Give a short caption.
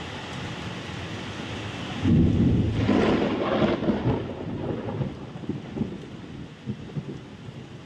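Heavy rain falling steadily.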